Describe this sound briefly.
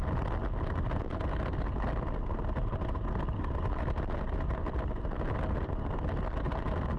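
Go-kart engine running, loud and close as heard from a camera mounted on the kart, a dense steady drone whose pitch changes little.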